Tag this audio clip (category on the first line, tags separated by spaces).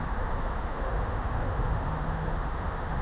Soundscapes > Nature
raspberry-pi meadow phenological-recording natural-soundscape soundscape alice-holt-forest field-recording nature